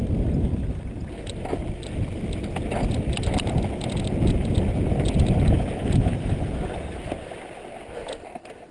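Riding a mountain bike down a dirt singletrack, heard from a helmet camera: a low rumble of wind on the microphone and tyres on the dirt, with scattered sharp clicks and rattles from the bike. It fades away over the last few seconds.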